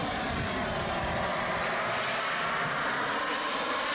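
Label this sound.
model jet turbine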